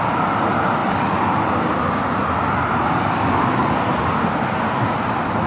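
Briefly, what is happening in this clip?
Steady traffic noise of a busy city boulevard, cars passing continuously.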